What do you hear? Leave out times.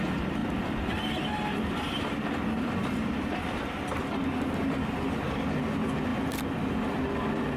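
Passenger coaches of a steam-hauled train rolling past, a steady rumble of wheels on rail with scattered sharp clicks as the wheels cross rail joints.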